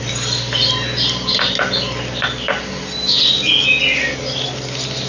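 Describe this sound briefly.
Wire whisk beating eggs and flour into batter in a ceramic bowl: scraping and stirring.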